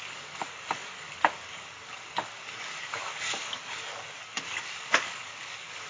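Long spoon stirring a thick macaroni filling in a wok, scraping through the mixture and knocking against the pan with sharp clicks about once a second.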